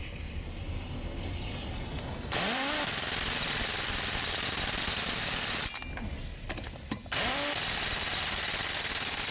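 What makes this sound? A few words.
impact wrench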